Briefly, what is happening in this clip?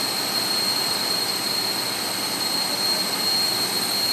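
Carrier Evergreen water chiller's compressor running: a loud, steady machine noise with a steady high-pitched whine over it.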